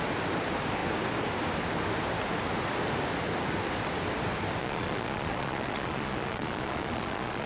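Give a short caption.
Steady hiss of falling rain.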